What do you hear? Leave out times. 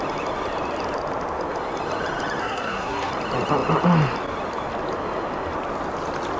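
Steady rush of flowing river current and wind.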